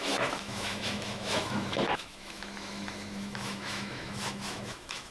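A Salomon trail-running shoe being pulled on and its quick-lace drawn tight: a few short rubbing swishes, the sharpest about one and a half seconds in, with the shoe scuffing on a wooden floor. A faint steady low hum runs under the middle of it.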